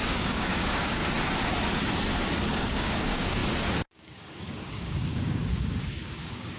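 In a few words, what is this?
rain and wind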